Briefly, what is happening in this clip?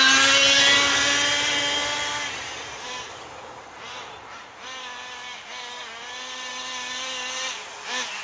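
Small nitro engine of a 1/10 Tamiya Raikiri engine RC car, a high buzzing whine that swells as the car passes, fades into the distance and comes back.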